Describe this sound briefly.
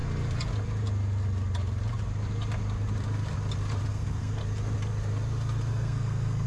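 Side-by-side utility vehicle's engine running as it drives through tall grass, heard from inside the enclosed cab.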